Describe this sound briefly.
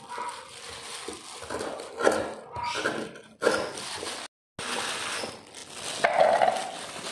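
Irregular crunching with small clinks as raw galangal is cut and handled in the kitchen.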